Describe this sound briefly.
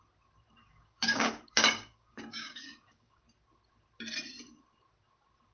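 A spoon scraping and clinking against an aluminium cooking pan, scooping out the last of the sauce.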